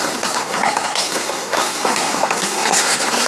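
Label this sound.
clicks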